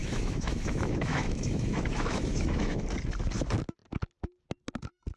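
Wind rushing over the microphone with rumble from a mountain bike rolling over rough ground. It cuts off abruptly about three and a half seconds in, leaving a scatter of sharp clicks and knocks.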